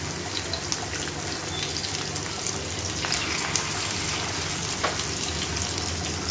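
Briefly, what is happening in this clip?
Flour-coated mutton kababs sizzling in shallow oil in a frying pan.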